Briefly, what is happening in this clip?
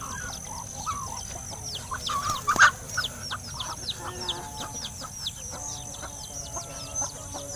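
Free-ranging chickens clucking and calling in short scattered calls, with roosters among them. A steady high drone runs underneath.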